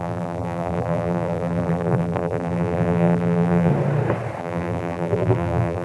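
Steady low rumble of outdoor background noise, with a few faint ticks.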